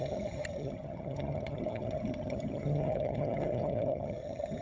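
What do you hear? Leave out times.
Muffled underwater bubbling and gurgling of air escaping from sea-walking helmets, over a steady hum.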